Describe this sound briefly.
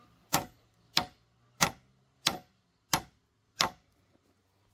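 A hammer driving long nails through a log rail into a wooden post.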